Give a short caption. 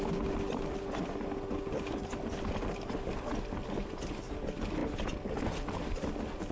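Mountain bike rolling over rough, rocky ground: continuous rattling and clattering with irregular sharp knocks, over tyre and wind noise.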